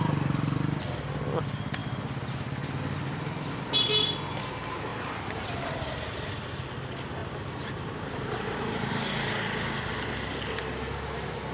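Street background of vehicles running and people talking, with a brief high-pitched horn toot about three and a half seconds in.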